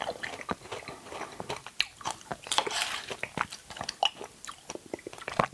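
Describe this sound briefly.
Close-miked chewing and biting of mouthfuls of cubed red dragon fruit (pitaya), with many irregular sharp clicks and wet mouth sounds.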